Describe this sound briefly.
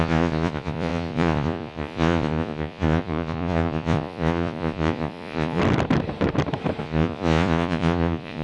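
Loud wind buffeting a microphone held at the open window of a moving train, crackling and fluttering irregularly over the train's running noise.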